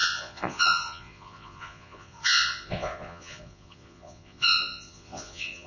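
A small dog yipping: four or five short, high-pitched yips, spaced a second or two apart.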